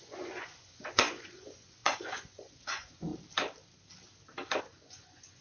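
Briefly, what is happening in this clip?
A spatula stirring and tossing vermicelli upma in a nonstick frying pan: soft scraping with about half a dozen irregular sharp scrapes and knocks against the pan. A faint sizzle comes from the still-hot pan.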